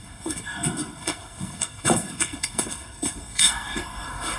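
Small handling clicks, then a sharp click about three and a half seconds in followed by roughly a second of steady hiss: a small butane torch being sparked and fired briefly to pop bubbles in freshly poured epoxy resin. It clicks again right at the end.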